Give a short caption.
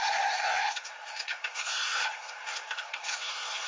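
Cordless DeWalt drill boring out spot welds in the rusted sheet steel of a Chevy C10 cab seam. It runs in repeated short bursts, each a high whine of bit cutting metal, with the motor's pitch wavering in the first burst and pauses between runs.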